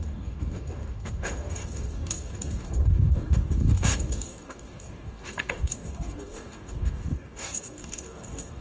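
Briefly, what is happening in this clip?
Dog's collar tags jingling in scattered clinks as it noses and moves about.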